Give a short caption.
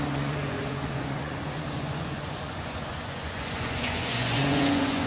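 Cars passing one after another close by on a wet road: tyre hiss on the wet pavement swells and fades as each goes by, with their engines running.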